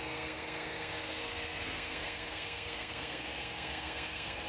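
Pressure washer jet spraying onto asphalt pavement: a steady, unbroken hiss of water over a low, even hum from the machine.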